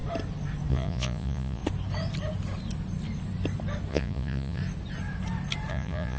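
Close-up eating sounds of boiled pork ribs: chewing and lip-smacking with scattered sharp clicks, over a steady low hum.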